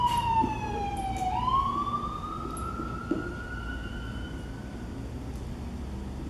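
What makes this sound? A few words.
siren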